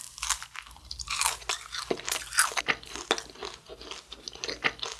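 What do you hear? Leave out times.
Close-miked biting and chewing of a macaron: the crisp shell crunches and crackles in many small, irregular cracks, with wet chewing sounds between them.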